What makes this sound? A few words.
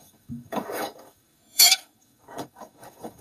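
throwing knife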